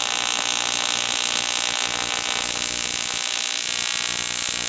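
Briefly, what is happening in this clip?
AC TIG welding arc from a PrimeWeld TIG325X on aluminum sheet during tack welding: a steady buzz with hiss.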